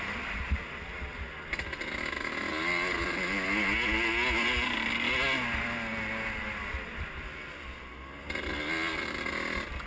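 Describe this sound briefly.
Motocross dirt bike engine heard from the bike itself, revving up and falling back again and again as the rider accelerates, shifts and backs off along the track.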